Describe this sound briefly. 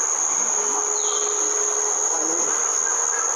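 Insects in a rain forest keep up a steady, high-pitched drone without a break. A few short, high chirps sound over it now and then.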